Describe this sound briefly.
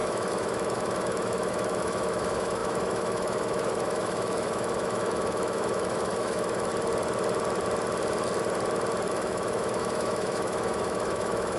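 Old Super 8 film camera running, its motor and film mechanism giving a steady, unbroken rattle.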